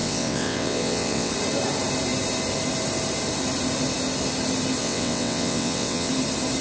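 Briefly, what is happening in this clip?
Steady machine noise: an even rushing hiss with a low steady hum under it.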